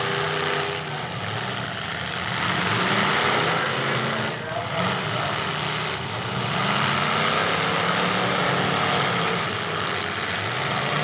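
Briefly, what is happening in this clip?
Several demolition derby pickup trucks' engines running hard and revving up and down over and over, as the trucks shove into each other.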